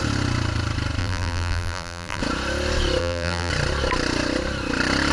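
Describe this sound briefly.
A Honda CRF230 dirt bike's single-cylinder four-stroke engine runs under the rider's throttle, rising and easing off as it pulls up a rocky trail climb. Sharp knocks and rattles come from the bike over the rough ground.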